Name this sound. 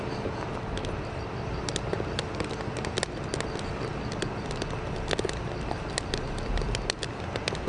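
ambience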